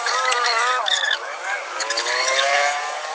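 A high-pitched voice, like a child's, calling or talking in two drawn-out stretches, with no low end.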